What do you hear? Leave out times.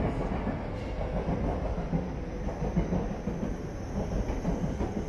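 Train running along the rails, a dense steady noise.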